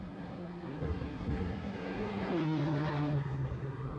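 Front-loader garbage truck's diesel engine running, with a single clank about one and a half seconds in; the engine then revs up, rising in pitch, and settles back. A reversing beeper starts near the end.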